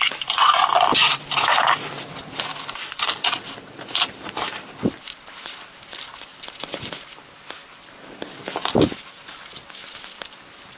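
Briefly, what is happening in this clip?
Hands handling and fitting small 3D-printed plastic boat parts: scattered light clicks and taps.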